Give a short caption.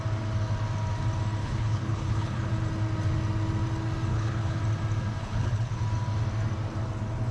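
A turbocharged Ford 302 V8 idles.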